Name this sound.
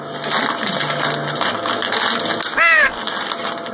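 bird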